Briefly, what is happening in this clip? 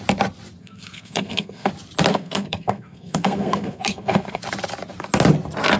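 Small clear plastic storage containers and a lidded plastic box being handled and set down on a tabletop, making irregular light clicks and clacks.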